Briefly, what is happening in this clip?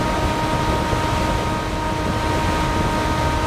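Onboard audio of a radio-controlled flying wing.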